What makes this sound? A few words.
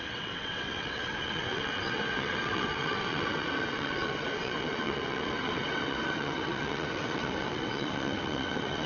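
electric train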